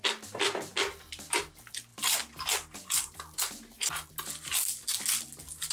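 A person chewing crunchy food with the mouth closed: quick, irregular crunching chews, about three a second.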